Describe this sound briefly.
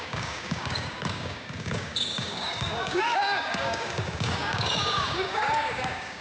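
Indistinct voices of players and spectators calling out in a large, echoing gym, with the thuds of a basketball being dribbled on the hardwood floor.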